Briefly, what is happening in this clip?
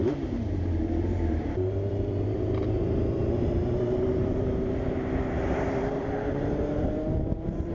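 Sport motorcycle engine pulling away and accelerating.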